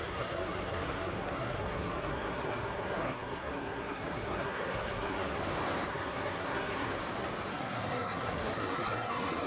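Swedish Ra-class electric locomotive rolling slowly alongside the platform, with a steady rumble of wheels and running gear. Thin, high wheel squeal comes in about three quarters of the way through as it passes close by.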